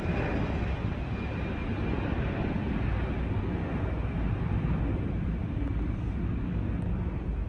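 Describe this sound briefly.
Twin-engined Airbus A320-family jet airliner taking off and climbing away.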